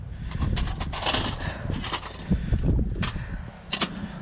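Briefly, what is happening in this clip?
Gusty wind rumbling on the microphone, with a few sharp clicks and knocks as a portable one-burner butane stove is handled and its hinged canister cover opened.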